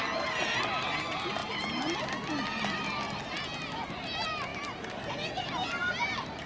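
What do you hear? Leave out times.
Many excited, high-pitched voices shouting and cheering at once, overlapping calls that mark a goal just scored from a long free kick.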